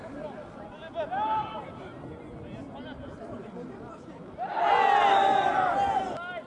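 Football crowd shouting together for about two seconds a little past the middle, over faint scattered voices and chatter.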